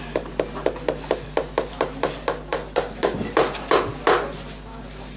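Hand tapping with a hammer or similar tool on a workpiece at a craftsman's bench, in a steady run of sharp knocks about four a second. The knocks grow louder, then stop about four seconds in.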